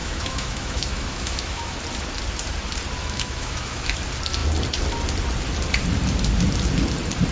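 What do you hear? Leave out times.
Steady rain ambience.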